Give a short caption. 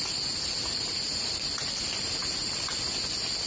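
Crickets calling at night: a steady, high, shrill trill that holds unchanged, with a scattered handful of faint ticks.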